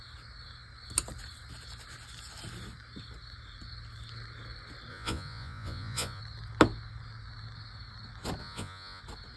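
Hobby knife cutting into a wooden block: a few sharp ticks as the blade tip digs and catches in the grain, the loudest a little past the middle, over a steady low hum.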